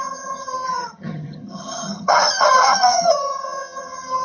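Rubber chicken squeeze toy squawking twice: two long, loud, squealing screams, each sliding slowly down in pitch. The first ends about a second in; the second starts a little past two seconds in.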